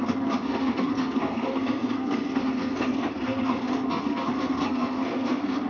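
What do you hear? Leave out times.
Tahitian drum ensemble playing fast, unbroken drumming on skin-headed drums: a dense, rapid patter of strokes over a steady low tone.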